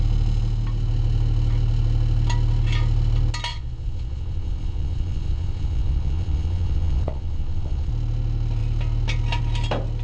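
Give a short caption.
An engine running steadily at idle.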